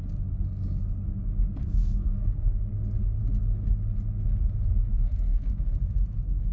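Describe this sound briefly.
Vehicle engine and tyre rumble on a snow-packed road, heard from inside the cabin: a steady low drone.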